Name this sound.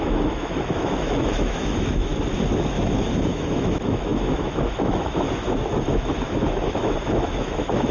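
wind and surf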